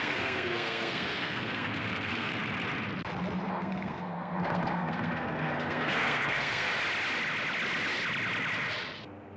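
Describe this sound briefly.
Air-raid soundtrack: propeller warplane engines droning, with repeated falling-pitch passes as the planes dive. Heavy gunfire and explosions run through it.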